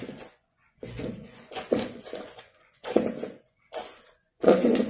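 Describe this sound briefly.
Dry corn husk strips rustling and crinkling in irregular bursts as they are handled and stuck onto a paper cone, with some tearing sounds.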